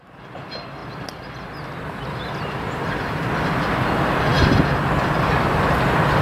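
TEM2 diesel-electric shunting locomotive and its train approaching slowly: steady low engine rumble with wheel clatter on the rails, growing louder. A few clicks, and a knock about two-thirds of the way through.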